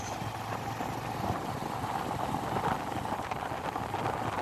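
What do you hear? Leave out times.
Motorcycle engine running steadily while riding, mixed with wind and road noise.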